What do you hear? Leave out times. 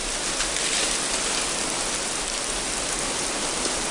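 Steady, even outdoor hiss in the woods, with a few scattered small ticks.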